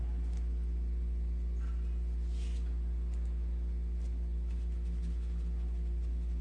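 A steady low electrical hum runs throughout. Over it come a few faint, brief scratchy strokes, the clearest a little over two seconds in, as paint is worked onto fabric through a stencil.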